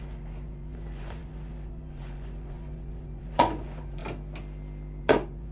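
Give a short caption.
A few knocks as the wooden carving is reset in a bench vise.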